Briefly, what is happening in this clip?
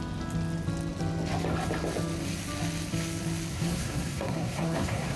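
Diced yellow squash and zucchini sizzling in hot oil in a stainless steel sauté pan.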